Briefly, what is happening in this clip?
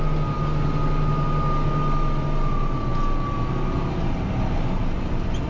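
Kubota M6040 tractor's four-cylinder diesel engine running steadily while it pushes snow.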